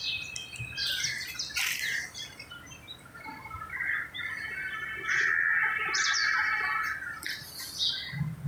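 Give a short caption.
Small birds chirping faintly, a steady scatter of short, high chirps.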